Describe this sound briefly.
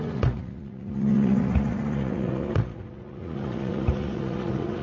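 Fireworks shells bursting overhead.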